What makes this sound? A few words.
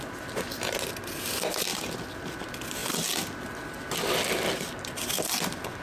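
candy apple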